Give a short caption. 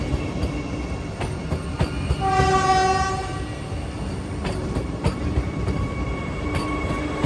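Vande Bharat Express electric trainset departing, its coaches rolling slowly past with a continuous wheel-and-rail rumble and a steady low hum.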